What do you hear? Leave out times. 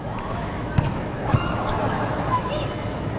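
Volleyball rally in an indoor arena.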